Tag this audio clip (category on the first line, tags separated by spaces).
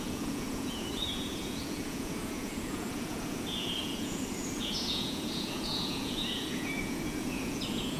Soundscapes > Nature
Dendrophone artistic-intervention natural-soundscape phenological-recording data-to-sound modified-soundscape soundscape field-recording alice-holt-forest weather-data nature sound-installation raspberry-pi